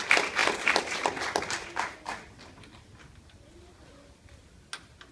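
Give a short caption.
Audience applauding.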